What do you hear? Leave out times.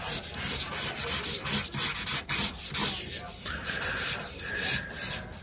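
Black felt-tip marker scratching across paper in quick back-and-forth hatching strokes, shading in hair.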